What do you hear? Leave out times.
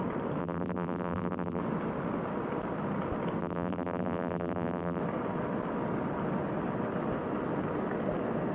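Paramotor trike's engine and propeller running steadily in flight, picked up through a Bluetooth headset microphone.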